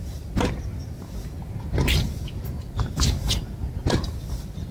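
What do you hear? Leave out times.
Tennis ball struck by rackets in a rally on a hard court.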